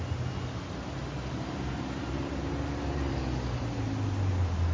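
A steady low rumble with a hiss, like wind or distant city noise, with faint held tones rising and falling in the middle.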